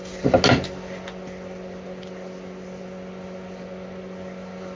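A wooden stir stick briefly scrapes and smears Bondo body filler on a plywood board about half a second in, over a steady electrical hum.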